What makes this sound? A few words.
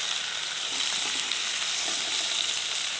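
frying food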